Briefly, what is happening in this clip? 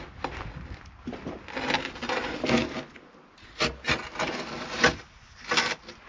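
Handling noises as a Goal Zero solar panel is pulled from its fabric carrying case and stood up on its folding stand: fabric and panel rubbing and scraping, broken by many short, sharp knocks and clatters.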